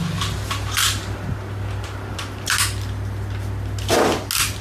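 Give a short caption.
Four short sharp clicks and knocks from something being handled.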